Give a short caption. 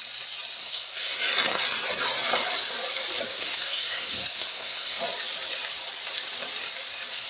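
Eggplant and lemon basil sizzling steadily in a wok over a gas flame.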